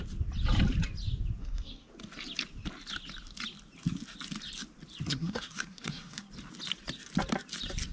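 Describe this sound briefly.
Hands kneading a large lump of wheat dough in a metal basin: dull pressing and slapping in uneven bursts with small clicks.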